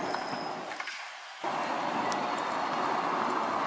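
City bus engine and tyre noise as the bus drives past. About one and a half seconds in, the sound cuts sharply to a louder, steady engine sound from a coach standing at a bus station.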